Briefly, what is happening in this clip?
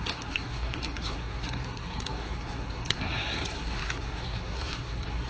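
Close-up mouth sounds of someone biting and chewing crispy fried chicken, with scattered small crunches and crackles.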